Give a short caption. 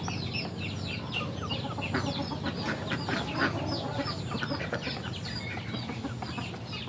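Backyard poultry flock calling: a continuous chorus of clucks and many rapid, high, short falling peeps, over a steady low hum.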